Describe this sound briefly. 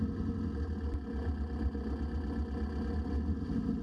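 Dune buggy engine running steadily as it drives over sand, heard from on board.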